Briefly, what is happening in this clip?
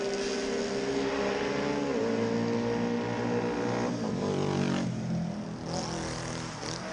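Racing motorcycles passing one after another at full throttle on a road circuit, their engine notes rising and falling as they approach, pass and pull away.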